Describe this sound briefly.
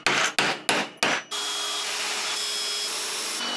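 A handheld 18 V cordless drill boring holes through a 3 mm thick metal bracket.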